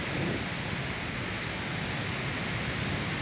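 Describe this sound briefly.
Water discharging at full force from an outlet tunnel of Tarbela Dam: a loud, steady rush of spraying, churning water.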